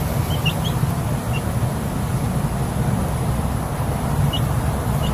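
White Leghorn chicks, two weeks old, giving faint, scattered high peeps, a few short ones close together near the start and again near the end, over a low steady background rumble.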